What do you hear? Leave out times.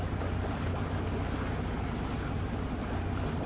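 Passenger speedboat's engines running with a steady low drone as the boat comes in alongside the pier, over water and wind noise on the microphone.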